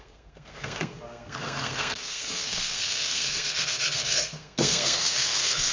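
Hand-sanding dried filler on a plasterboard wall: abrasive rubbing that builds from about two seconds in, then turns louder, with rapid back-and-forth strokes, after an abrupt jump near the end.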